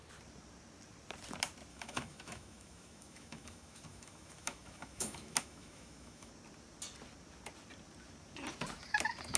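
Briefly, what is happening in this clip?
Cats moving about: faint, scattered taps and clicks, a dozen or so spread unevenly.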